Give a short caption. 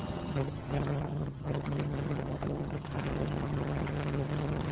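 A drone's electric motors and propellers heard from its onboard camera: a steady whine of several tones over a low hum.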